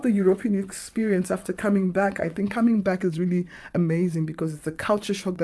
Avondale, Harare, Zimbabwe - Europe is worlds apart...
Ruvimbo stayed for a year in Switzerland on a student exchange. Some of her observations and experiences picture here...
28 August, 15:39